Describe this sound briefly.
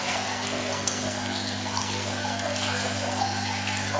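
Water thread curtain fountain running: water trickling down the vertical threads and pattering into its stainless-steel trough in a steady stream, over a steady low hum.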